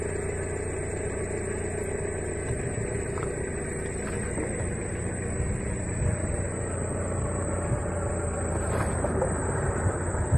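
Tata Indica car's engine running steadily at low speed as the car creeps forward, with a brief drop in sound near the end.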